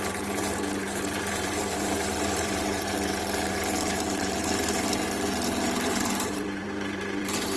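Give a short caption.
Wood lathe running with a steady motor hum while a hand-held steel turning tool cuts the spinning oak blank, giving a continuous hissing scrape. The cutting hiss drops away briefly several times as the tool lifts off the wood, leaving the motor hum.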